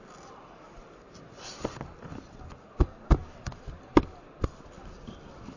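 Shrink-wrapped cardboard card boxes being pulled out of a cardboard shipping case and set down on a table: a brief rustle and scrape, then a few sharp knocks and thuds in the second half.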